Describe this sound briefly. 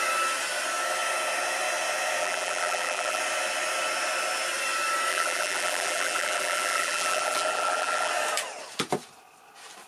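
Small craft embossing heat gun blowing steadily, a hiss with a high whine held at one pitch.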